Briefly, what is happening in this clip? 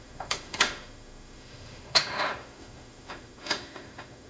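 Sparse, faint clicks and light knocks as a lawn mower's plastic height adjustment lever and metal arm are handled and fitted onto the wheel's bearing support plate.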